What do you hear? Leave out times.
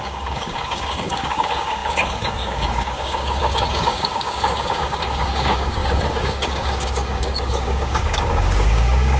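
Heavy diesel earthmoving machinery running under load.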